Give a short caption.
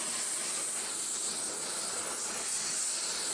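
Oxy-acetylene torch flame hissing steadily as it is played over a gravity mold to melt silver for an ingot.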